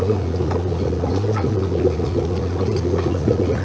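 Aquarium sponge filter bubbling: a quick, irregular patter of small air bubbles breaking in the water, over a steady low hum.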